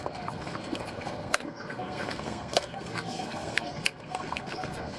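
Water splashing and dripping in a tub as heads of cos lettuce are swished and rinsed by hand, with many short sharp splashes and drips. A faint wavering call sounds in the background.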